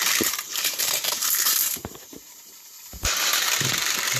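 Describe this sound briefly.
Battery-powered Thomas & Friends toy train engines running on plastic track, a steady whirring rattle of small electric motors and gears.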